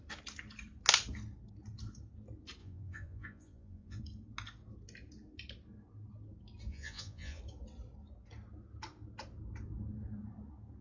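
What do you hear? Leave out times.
Slime being stretched and pressed by hand, giving sharp sticky pops and crackles.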